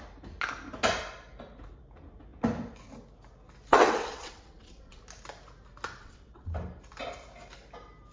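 A seasoning container being handled and shaken over meat, with a few separate knocks and rattles, the loudest about three and a half seconds in.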